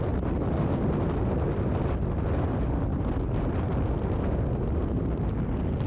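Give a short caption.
Wind buffeting the microphone of a camera mounted on the outside of a moving vehicle: a loud, steady rush, mostly low, mixed with road and engine noise.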